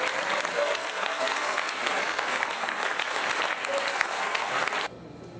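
Concert audience applauding, which cuts off suddenly about four and a half seconds in.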